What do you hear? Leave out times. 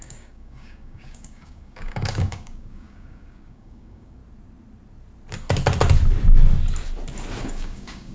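Typing on a computer keyboard.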